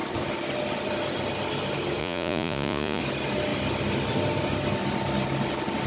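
Mass mixer running: a steady machine hum with a few constant tones over an even whirring noise.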